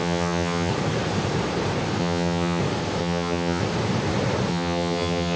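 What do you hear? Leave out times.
Arvalem waterfall in full flow, crashing into the pool at its foot: a steady, even rush of falling water.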